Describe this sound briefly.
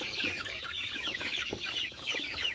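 A flock of young ayam kampung (Indonesian native village chickens) calling all at once, a dense, continuous high-pitched chatter of many short peeps and cheeps.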